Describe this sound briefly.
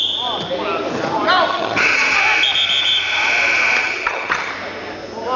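Referee's whistle blasts in a gym.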